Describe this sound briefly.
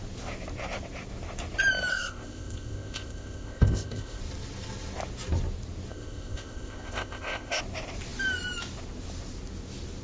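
Kitten mewing in short, high squeaks, about five of them spread out.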